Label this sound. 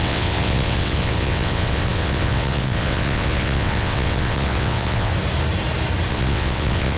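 freight train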